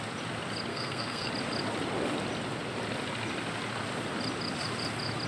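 Steady wash of sea waves against a rocky shore. Twice, a quick run of about six high chirps.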